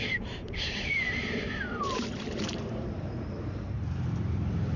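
A pickerel released by hand into the water, with a short splash about two seconds in, after a falling whistle. A low rumble of a passing vehicle builds near the end.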